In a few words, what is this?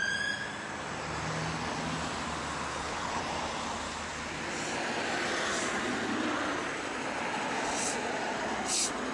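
fire engine siren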